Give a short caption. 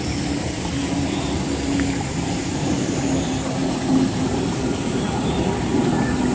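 Steady outdoor garden ambience: a constant even hiss under a low droning hum that shifts slightly in pitch, with a few faint, short high chirps.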